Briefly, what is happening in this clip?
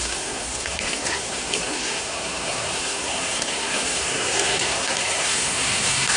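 Food frying in a small pan.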